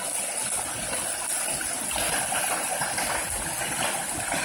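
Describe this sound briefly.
Steady rush of shallow creek water flowing over riffles.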